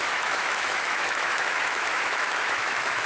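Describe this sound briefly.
Audience applauding.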